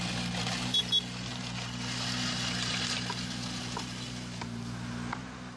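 Diesel engine of an IHI mini excavator running steadily while its hydraulic kerb-stone grab is swung, with a brief high squeak about half a second in. The engine eases off slightly near the end.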